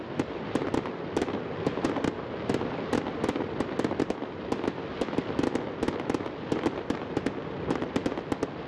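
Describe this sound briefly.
Fireworks going off in a dense, unbroken stream of rapid pops and crackles.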